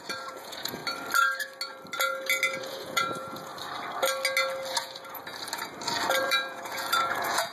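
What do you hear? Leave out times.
Lineworker's climbing gaffs stepping down a wooden utility pole.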